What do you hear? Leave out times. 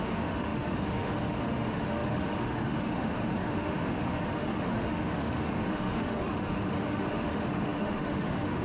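Large forklift running steadily with a faint whine over its machine noise, as its tyre-handler clamp rotates a big tyre.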